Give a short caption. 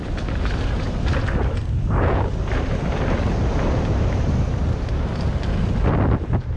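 Mountain bike descending a dirt trail at speed: wind buffeting the camera microphone over the rumble and rattle of tyres and suspension on the rough ground.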